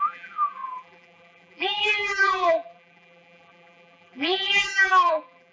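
A domestic cat meowing twice, two long, loud drawn-out meows a couple of seconds apart. A short rising-and-falling whistle comes first.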